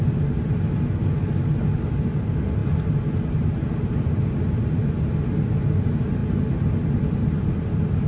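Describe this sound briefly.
Steady low drone inside the passenger cabin of a Boeing 787-8 Dreamliner in flight: engine and airflow noise.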